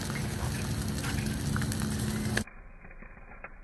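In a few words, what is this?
drone battery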